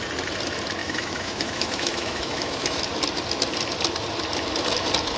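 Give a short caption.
Live-steam garden-scale Climax geared locomotive (Catatonk Loco Works 14-ton) steaming past on its track, a fast run of ticks and clatter over a steam hiss.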